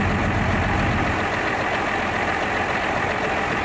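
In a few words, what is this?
tractor engine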